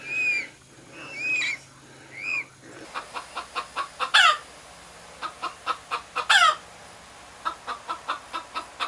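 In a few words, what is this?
chicken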